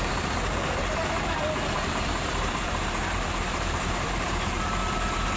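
Heavy diesel engine running steadily, a low even hum with no change in pitch.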